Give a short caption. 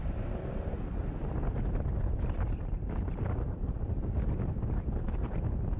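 Strong wind buffeting the microphone at downhill longboarding speed, over a steady rumble of skateboard wheels rolling on asphalt, with brief harsher rasps now and then.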